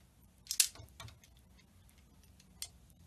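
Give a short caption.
Scattered metallic clicks and clatter as a Vise-Grip wire stripper/crimper is worked on twisted copper ground wires and a crimp connector at a metal junction box.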